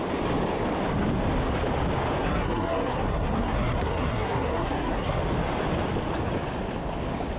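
Surf breaking and washing over jetty rocks, with wind buffeting the microphone; the wash swells a little louder about a second in.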